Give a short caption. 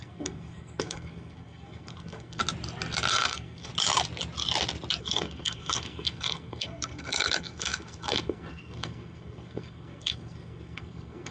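Whole cooked crab being eaten by hand: shell and legs cracking and crunching between fingers and teeth, with chewing.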